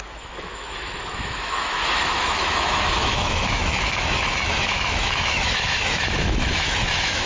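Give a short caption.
Virgin Class 390 Pendolino electric train passing through at speed on the near line.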